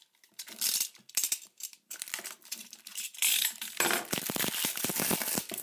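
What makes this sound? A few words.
plastic wrapping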